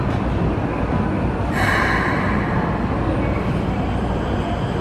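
Railway station platform ambience: a steady low rumble and hum beside a standing Keikyu train, with a short burst of hiss about two seconds in.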